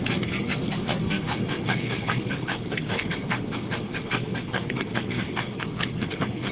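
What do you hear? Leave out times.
Hunter Southern Classic ceiling fan running: a faint steady motor hum with a rapid, light ticking, and a few louder clicks now and then.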